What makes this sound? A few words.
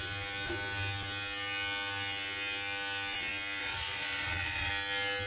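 hair clippers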